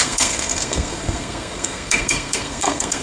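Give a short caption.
Sharp metallic clicks and clinks of drum brake hardware handled by hand, as a brake shoe hold-down pin is turned to line it up with its spring and retainer.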